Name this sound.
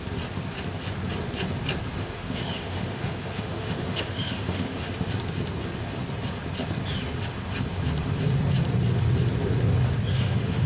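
lock nut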